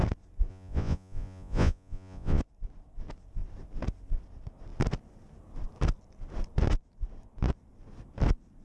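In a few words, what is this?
cat footsteps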